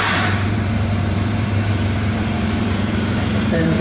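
Steady low electrical hum in a small tiled washroom, with a brief hiss in about the first half second.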